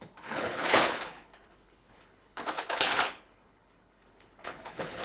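A wooden kitchen drawer slid open and cutlery rattling in its tray as a piece is picked out, in three separate bursts of clattering.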